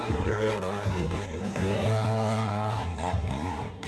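Engine and propeller of a large AJ Aircraft aerobatic RC airplane in flight, its pitch falling and rising several times. It drops in loudness briefly near the end.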